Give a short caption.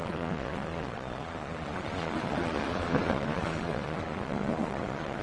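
Wind blowing on the microphone over the wash of choppy sea water, a steady rushing noise with a few brief gusts.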